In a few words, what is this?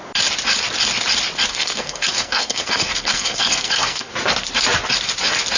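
knife scraping wood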